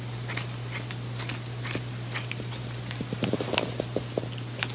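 A domestic cat chewing raw spinach leaves: faint, scattered crunchy clicks that come thicker for a moment a little past halfway, over a steady low hum.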